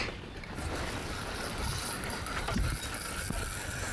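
Handling noise from a wooden-framed landing net with a netted rainbow trout in it on a boat: a brief rustle at the start, then a low steady background with two light knocks, less than a second apart, in the second half.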